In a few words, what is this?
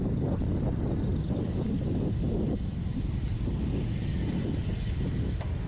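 wind noise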